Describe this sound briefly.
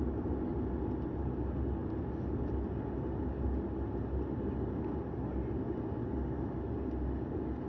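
Bombardier Q400's Pratt & Whitney PW150A turboprop and propeller running steadily at low power as the airliner rolls on the ground after landing, a dense drone heard from inside the cabin.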